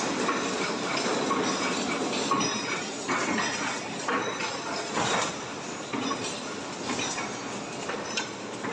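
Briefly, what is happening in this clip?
Factory noise from automatic cutlery rolling machines running: a dense, continuous metallic clatter full of sharp clicks and knocks.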